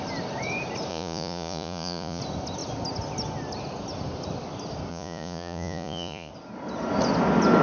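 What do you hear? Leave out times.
Small birds chirping over a low background hum of distant trams.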